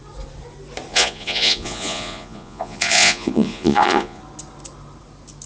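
Handling noises as a small rock is picked up off a hard tabletop: a few short scrapes and rubs, then light clicks near the end.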